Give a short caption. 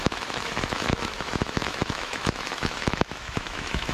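Rain falling on a tent's fabric, heard from inside the tent: a steady hiss with many sharp individual drop hits on the fabric.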